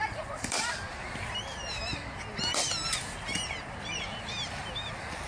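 A CA Morgan cricket bat striking the ball twice, two sharp knocks about two seconds apart. Birds chirp faintly in the background.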